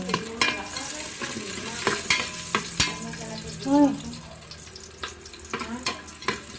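Garlic sizzling in hot cooking oil as it is sautéed and just starting to brown, stirred continuously with a ladle that clicks and scrapes against the pan. A brief pitched sound about four seconds in.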